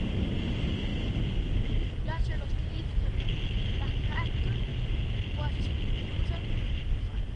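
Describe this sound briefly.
Wind buffeting the microphone and a steady low rumble while riding a four-seat Poma chairlift uphill. A steady high whine drops in and out.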